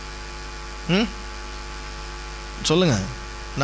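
Steady low electrical mains hum, broken by a man's voice speaking briefly about a second in and again near three seconds.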